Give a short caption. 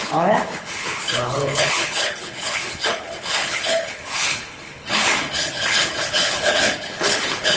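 Rapid, repeated rasping strokes of a hand tool worked along the edge of a gypsum board strip, shaving and trimming it.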